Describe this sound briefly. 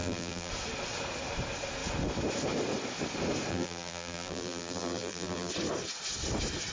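Welsh Highland Railway narrow-gauge Garratt steam locomotive giving off a steady hiss and roar of steam.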